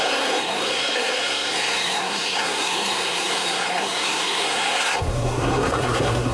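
Power drill boring a half-inch hole through 3/8-inch steel plate in one pass with a Pferd cobalt twist bit: steady motor whine under a dense cutting noise. About five seconds in, the cutting stops as the bit breaks through and a lower hum carries on, with two sharp clicks near the end.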